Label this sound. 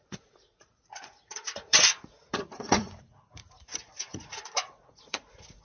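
knocking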